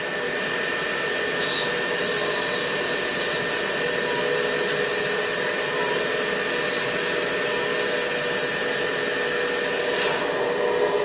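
CNC milling machine spindle running with a thread-milling cutter circling inside a hole in a brass bar, cutting a 20-threads-per-inch thread. It makes a steady whir with a constant hum, growing a little louder near the end.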